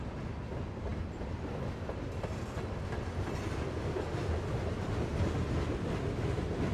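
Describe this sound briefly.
Loaded coal hopper cars of a freight train rolling past at steady speed: steel wheels running on the rails, with clickety-clack as the wheels cross rail joints.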